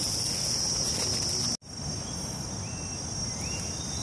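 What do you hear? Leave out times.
Steady high-pitched drone of insects, with a low rumble beneath it.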